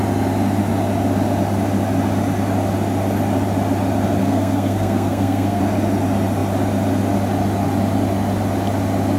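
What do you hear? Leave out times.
A steady low machine hum that does not change.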